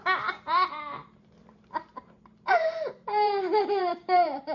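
A young boy laughing hard: high-pitched peals of laughter in two bouts, a short one at the start and a longer one from about two and a half seconds in.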